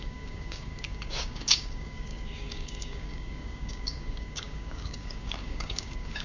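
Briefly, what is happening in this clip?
Close-up chewing and crunching of cooked shrimp, with small clicks and crackles as the shells are peeled apart by hand.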